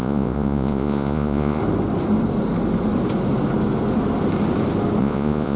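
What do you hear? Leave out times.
Steady low rumble and drone of a moving double-decker bus, heard from inside the cabin: engine and road noise without a break.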